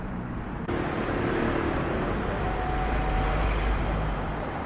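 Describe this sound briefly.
City street traffic.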